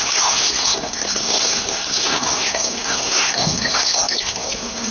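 Water splashing and sloshing as wet batik cloth is lifted, swished and rinsed in a tub of water, with irregular splashes and drips throughout.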